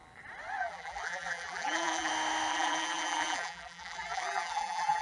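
DeWalt cordless electric screwdriver's motor whining as it runs long fine-thread metal screws partway into a plastic RC differential case. The pitch ramps up and down a couple of times, then holds steady for about a second and a half, dips briefly near four seconds in, and holds steady again.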